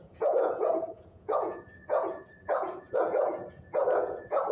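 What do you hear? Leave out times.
Shelter dogs barking in the kennel.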